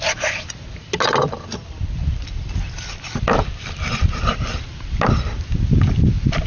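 Large kitchen knife cutting through a pig's head on a wooden board: the blade rubs and scrapes through skin and bone, with three sharp knocks of the blade on the board about two seconds apart. A low sound comes in near the end.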